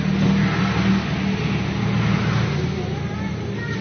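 A steady low motor hum, a little louder in the first half, with faint voices in the background.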